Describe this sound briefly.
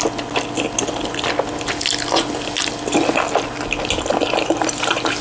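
Close-miked wet chewing and slurping of thick, rubbery Chinese glass noodles coated in spicy sauce, with many quick sticky mouth smacks and clicks in an uneven run.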